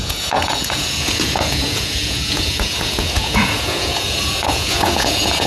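Small live fish being shaken and poured out of a rabani fish trap: irregular light taps and clicks over a steady faint hiss.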